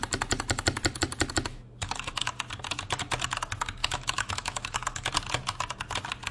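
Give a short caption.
Fast, continuous typing on mechanical keyboards in a switch sound test.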